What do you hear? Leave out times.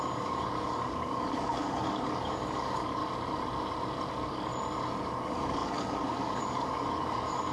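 AICOOK single-serve coffee maker brewing a K-cup.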